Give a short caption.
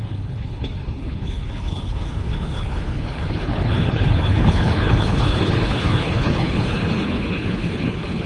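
Ae 4/7 electric locomotive pulling away with a rake of passenger coaches.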